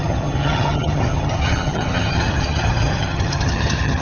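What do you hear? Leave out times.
Handheld butane blowtorch running steadily as it sears fish skin, over the low drone of an idling boat engine.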